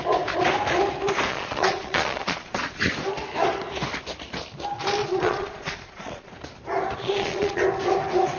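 Two dogs playing in snow, with a dog whining on and off in held, steady-pitched calls, most continuously in the second half, over the scuffing of paws in the snow.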